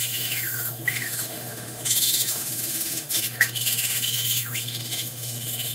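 Manual toothbrush scrubbing teeth: a soft wet brushing rasp in short bouts, over a steady low hum.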